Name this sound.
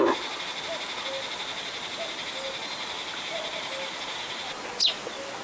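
bird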